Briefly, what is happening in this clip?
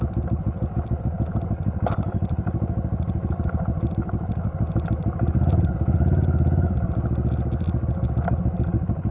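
Motorcycle engine running while the bike rides over a rough gravel road.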